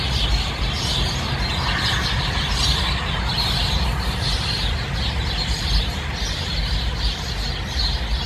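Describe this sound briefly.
Outdoor evening ambience: birds chirping steadily over a constant low rumble.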